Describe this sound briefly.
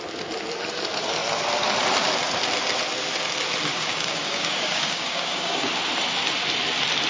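N gauge model trains running: the steady whirr of the small electric locomotive motors and their wheels on the track, wavering slightly in pitch.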